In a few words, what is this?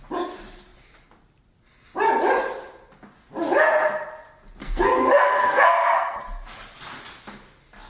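dog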